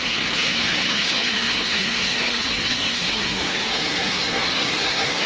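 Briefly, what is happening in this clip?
Battery-powered toy trains running on plastic track.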